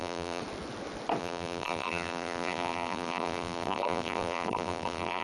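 Scattered metallic clinks and knocks from a small gas-canister camping stove being handled and set up, one clink about two seconds in ringing briefly.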